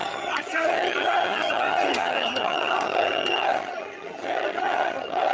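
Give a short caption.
A large street crowd shouting.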